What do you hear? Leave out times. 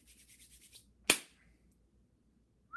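Chalked hands rubbing together with a dry hiss.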